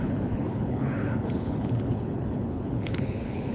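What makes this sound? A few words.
traffic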